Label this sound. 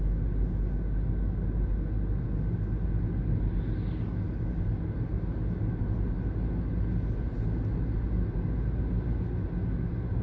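car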